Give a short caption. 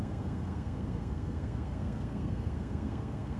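Strong gale-force wind buffeting the microphone in a steady low rumble, over the wash of rough surf breaking on the shore.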